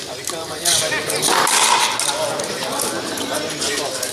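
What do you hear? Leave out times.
Frontenis rally.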